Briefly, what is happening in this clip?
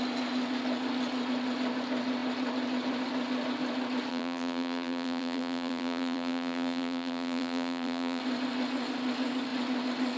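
Metal lathe running under load as a large Morse-taper twist drill in the tailstock bores into the spinning workpiece: a steady drive hum with an even wash of cutting noise over it.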